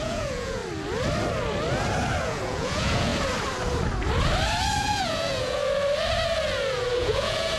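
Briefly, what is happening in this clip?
FPV quadcopter's motors and propellers whining, the pitch rising and falling with the throttle.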